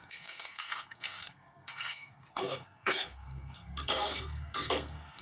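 Metal spoon and flat spatula scraping and clattering against an aluminium pot, stirring curd into a thick chicken gravy in a run of irregular strokes. A low hum comes in a little past halfway.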